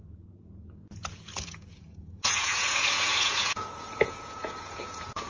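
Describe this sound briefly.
Kitchen preparation sounds: a series of short clatters and scrapes of bowls and utensils.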